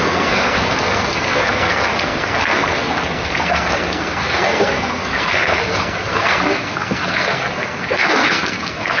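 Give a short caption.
Knee-deep floodwater sloshing and splashing as someone wades through it.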